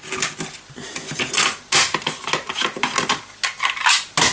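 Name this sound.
tablet handling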